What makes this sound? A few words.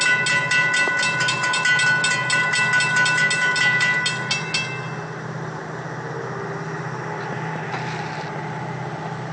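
crossing bell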